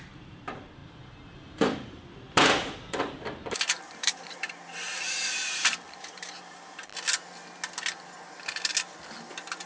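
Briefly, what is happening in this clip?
Sharp clicks and snaps of clecos being set with cleco pliers to hold a fiberglass fender flare on a steel fender.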